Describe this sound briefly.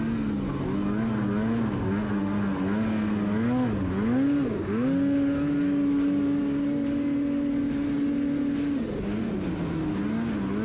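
Turbocharged 850 two-stroke engine of a Polaris Pro-RMK Patriot Boost snowmobile being ridden under throttle.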